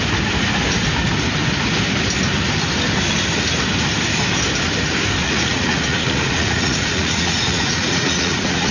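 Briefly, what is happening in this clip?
Freight train's container wagons rolling past on the rails, a steady rolling noise with wheels clicking over the rail joints.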